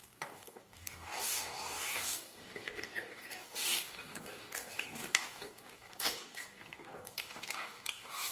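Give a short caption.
A man eating rice mixed with fried pork liver and lung straight from the rim of a stainless steel bowl: wet chewing and the sound of food being shoveled in, with wooden chopsticks clicking against the bowl again and again.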